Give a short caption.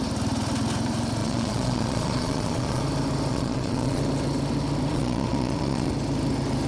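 Small engine of a 1972 Snapper Comet 26 riding mower running steadily.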